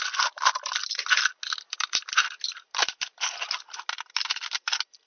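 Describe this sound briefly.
A shop vacuum being put together by hand: short, irregular bursts of clicking and rattling as plastic parts are handled and snapped together, with screws run in by a cordless drill.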